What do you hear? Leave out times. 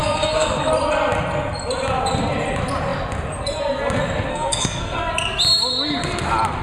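Basketball game in a large gymnasium: indistinct voices of players and onlookers echo through the hall, while a ball is dribbled on the hardwood floor.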